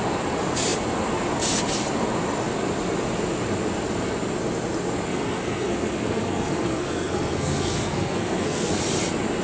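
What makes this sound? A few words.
spray can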